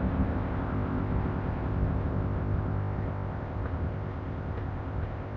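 Steady city traffic noise: a low rumble with the hiss of tyres on wet, slushy streets.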